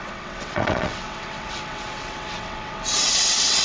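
Vacuum switched on to a reusable silicone rubber vacuum bag about three seconds in: a sudden steady hiss of air being drawn out as the vacuum is applied.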